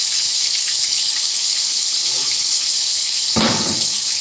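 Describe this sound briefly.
Steady hiss of water spraying at a car wash.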